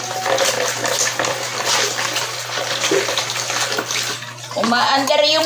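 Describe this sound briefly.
Water splashing and pouring in a plastic basin at a sink, uneven with small knocks and clatters, under a steady low hum.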